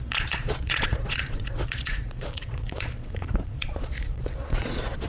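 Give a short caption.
Close-miked crunching of crisp, hollow fried pani puri (golgappa) shells.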